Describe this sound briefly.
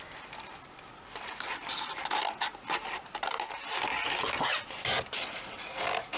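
Small scissors snipping through cardstock in a series of short cuts, cutting into the scored corners of the sheet.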